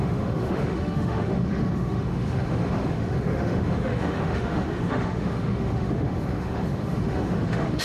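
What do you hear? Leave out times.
Cabin noise inside a Taiwan Railway EMU500 electric multiple unit running at speed: a steady rumble of wheels on rail with a faint steady whine.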